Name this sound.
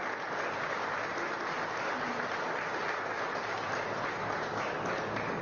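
applause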